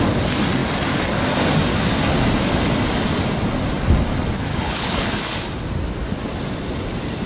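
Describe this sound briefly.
Big ocean waves surging in and breaking against the rocks and concrete blocks at the foot of a breakwater.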